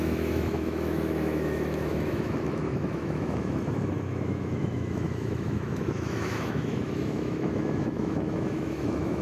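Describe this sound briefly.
Motorcycle engine running steadily while riding, its note rising and falling a little with speed, with wind rushing over the microphone.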